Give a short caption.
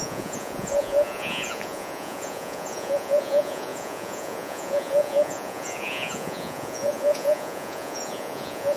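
Eurasian hoopoe singing its soft three-note hoop-hoop-hoop.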